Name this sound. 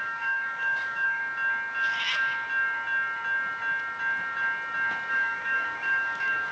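level crossing bell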